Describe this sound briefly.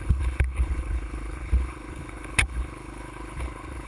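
ATV engine running over a rough dirt trail, with frequent knocks and rattles from the bumps.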